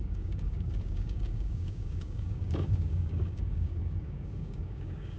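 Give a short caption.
Car's engine and tyre noise heard from inside the cabin while driving on snow-covered roads: a steady low rumble, with a few brief knocks.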